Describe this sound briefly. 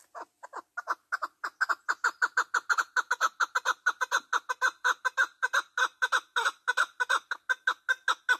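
Chukar partridge calling.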